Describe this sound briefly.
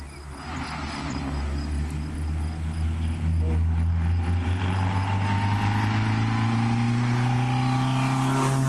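Rally car on a closed stage accelerating hard toward the listener.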